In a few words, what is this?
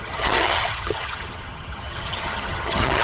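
lake waves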